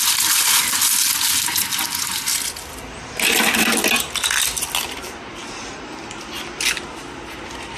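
Rustling, crinkling handling noise, then a louder burst of handling noise about three seconds in, followed by quieter scattered clicks.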